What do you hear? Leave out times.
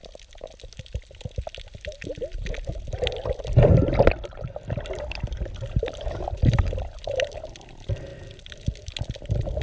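Water rushing and bubbling against an underwater camera as a diver swims, in uneven surges.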